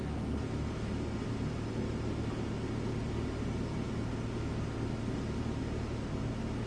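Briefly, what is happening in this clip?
Steady hum of running machinery: a constant low drone with faint steady tones above it, unchanging throughout.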